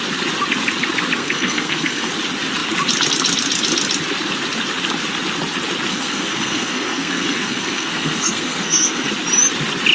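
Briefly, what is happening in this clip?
Forest ambience.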